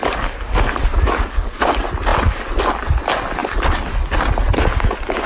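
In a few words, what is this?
footsteps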